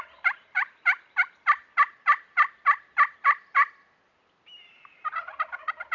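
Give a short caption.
Wild turkeys (Merriam's) calling: short runs of raspy yelping notes come in groups.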